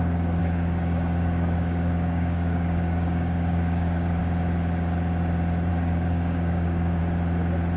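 Light touring aircraft's engine and propeller droning steadily in cruise, heard from inside the cabin.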